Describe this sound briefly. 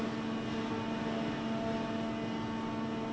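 Steady hum of factory machinery, several fixed tones over a low noise.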